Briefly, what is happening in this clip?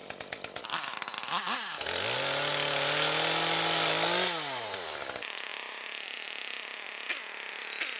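Chainsaw revving up to full throttle for three long cuts into a fallen tree trunk, dropping back to a lower speed between them.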